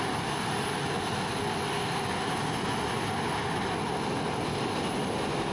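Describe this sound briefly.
Boeing 737-500's CFM56 turbofan engines running at taxi power: a steady jet rush with a constant whine.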